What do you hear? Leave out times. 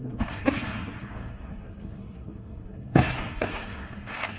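Fireworks display: aerial shells bursting with sharp bangs.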